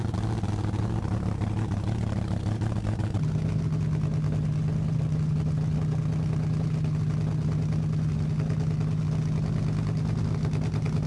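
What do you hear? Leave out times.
The supercharged V8 of a front-engine dragster idling loud and steady.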